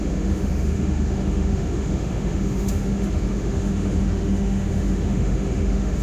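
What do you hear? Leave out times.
Steady low rumble and hum inside a car's cabin.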